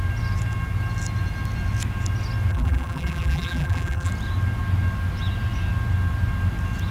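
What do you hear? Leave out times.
Steady low rumble of a slowly approaching diesel-hauled freight train, with a faint, steady high-pitched squeal of several tones, typical of wheel flanges grinding on a curve.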